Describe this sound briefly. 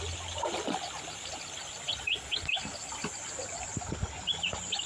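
Small birds chirping in short bursts of two or three notes, over a steady high-pitched insect drone. Faint splashes and knocks come from hands working in shallow water.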